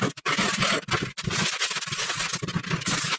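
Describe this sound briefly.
Scraping and rubbing in short bursts as a spatula scrapes old paper wallpaper off a wall.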